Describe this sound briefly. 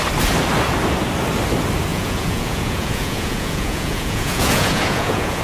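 A thunderstorm with heavy rain: a dense, steady rain hiss with a few brief louder surges.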